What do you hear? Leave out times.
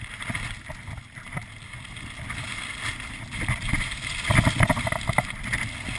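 Wind rushing over a ski-mounted or worn camera's microphone and skis scraping over packed snow on a fast downhill run. The noise swells and fades irregularly.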